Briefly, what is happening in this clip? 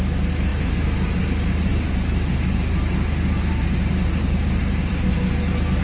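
Steady low hum of a BMW X1 E84's engine idling in park at about 800 rpm, heard from inside the cabin, with an even hiss above it.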